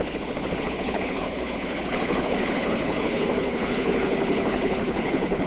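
Helicopter running on the ground, its engine and rotor making a steady, fast-pulsing noise that grows slowly louder.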